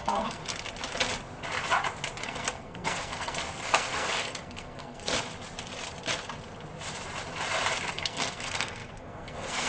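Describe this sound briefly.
Thin plastic carrier bags and snack wrappers crinkling and rustling as groceries are taken out and stacked, in short irregular rustles with small knocks of packages set down.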